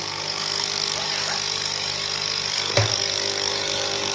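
Capsule espresso machine's pump buzzing steadily as it brews coffee into a mug. A single sharp knock sounds about three seconds in.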